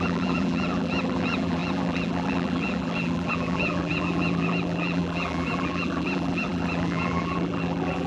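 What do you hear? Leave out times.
Birds calling.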